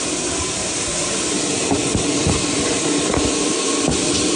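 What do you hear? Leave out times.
Shower water turned on and running steadily, a constant spray of water hiss.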